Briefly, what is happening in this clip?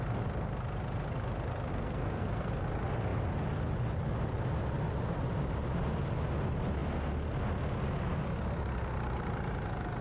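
Go-kart's small petrol engine running hard on the track, heard from the driver's seat, its pitch rising and falling with the throttle through the corners.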